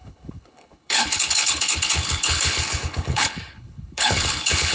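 Motoland 250 Enduro's single-cylinder engine being started from cold on the choke. It catches about a second in and runs briefly, fades and nearly dies, then picks up again near the end and keeps running.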